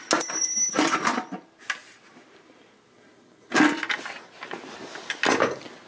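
Handling noise as scooter parts are moved about on a wooden workbench: scrapes and knocks in the first second and a half, near quiet for about two seconds, then another scrape and a couple of sharp knocks.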